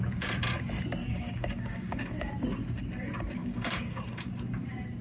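Green pen writing on lined notebook paper: faint scratching and small ticks, with two sharper ticks about half a second in and near four seconds, over a faint steady hum.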